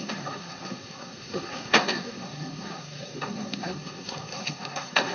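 Scattered light clicks and knocks of hands handling wiring and fittings on a combine harvester's steel frame beside the gear-shift lever, the loudest about two seconds in and again near the end.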